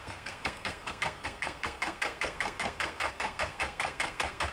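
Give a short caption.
Wire balloon whisk beating eggs in a plastic tub.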